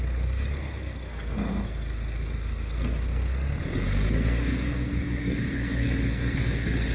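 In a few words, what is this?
tractor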